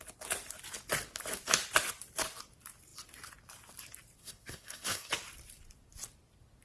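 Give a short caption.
Glossy glitter slime being squeezed and stretched by hand, making sticky crackling and small popping clicks.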